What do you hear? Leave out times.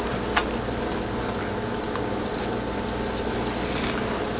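Fillet knife working under a burbot's rib bones, with faint scattered crunches and clicks as the blade cuts through flesh and bone. A steady low hum runs underneath.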